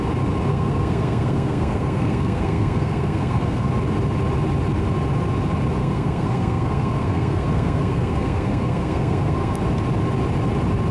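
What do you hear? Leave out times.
Steady cabin noise inside a large four-engine airliner on its descent: the drone of the engines and rushing air, heard from a window seat.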